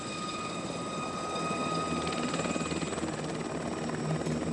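Aircraft turbine engine running with a steady high whine over a low rumble, growing slowly louder.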